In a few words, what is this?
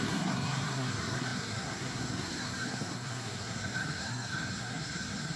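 ambient noise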